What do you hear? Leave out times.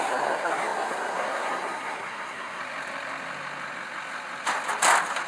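Diesel pickup with a V-plow heard working.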